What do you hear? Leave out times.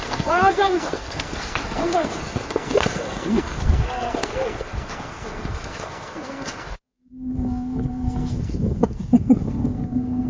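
Men shouting and calling out across an open field during a horseback game, several short rising-and-falling shouts. After a sudden cut, a cow mooing in long, steady, low calls, with a couple of sharp knocks in between.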